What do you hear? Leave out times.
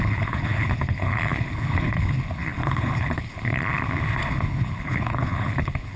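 Kayak paddle strokes splashing in a steady, repeating rhythm, with water washing along the hull and wind rumbling on the microphone.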